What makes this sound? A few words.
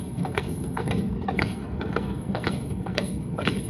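horse hooves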